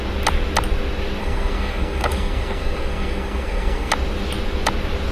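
Computer mouse clicking: five short, sharp clicks at irregular spacing, two close together about half a second in, one about two seconds in, and two near the end, over a faint steady hum.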